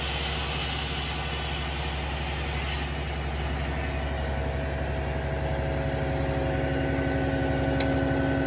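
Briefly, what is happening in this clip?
Crane truck's engine running steadily, driving the hydraulic boom as it lowers a concrete septic tank.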